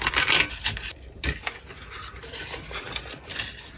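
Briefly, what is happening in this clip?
Paper and a bubble mailer being handled, folded and wrapped by hand.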